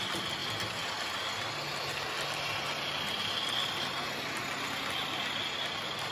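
Model railway trains running on the layout's track: a steady whir of small electric motors and wheels on the rails, with a faint low hum coming in about two seconds in.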